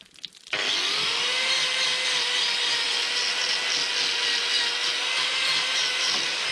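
Electric angle grinder switched on under a second in, whining up to speed and then running steadily as its disc grinds down a cow's hoof during hoof trimming.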